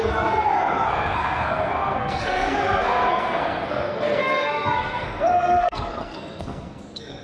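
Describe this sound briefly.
Game sound in an echoing gymnasium: indistinct voices of players and spectators, with a basketball bouncing on the court.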